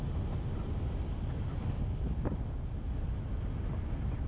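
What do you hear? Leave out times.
Steady wind and road noise from a moving car, heavy at the low end, with wind buffeting the microphone.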